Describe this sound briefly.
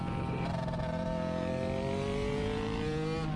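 Mini motorcycle engine running under riding load.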